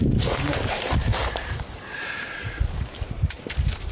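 Footsteps and rustling on a forest floor of dry pine needles and twigs: irregular crunches and knocks, loudest in the first second and a half, then sparser and quieter.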